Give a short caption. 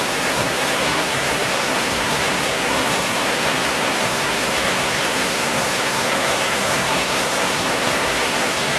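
Narrow waterfall plunging into a rock pool, a steady, even rush of falling water.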